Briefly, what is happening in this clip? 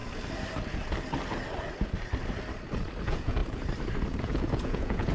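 YT Capra Core 3 MX mountain bike riding down a rough bike-park trail: tyres rolling over dirt and rocks, with constant clattering and knocking of the bike, over a low rumble.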